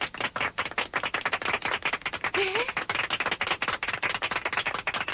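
A small group of people clapping their hands, starting suddenly and running on in quick, uneven claps.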